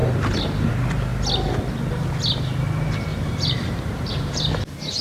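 A bird calling a short, high, falling chirp about once a second, over a steady low hum that cuts off abruptly near the end.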